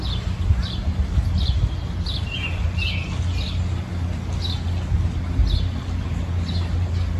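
Songbird calling over and over outdoors: short, high, downward-slurred chirps about twice a second, with a few lower notes mixed in, over a steady low rumble.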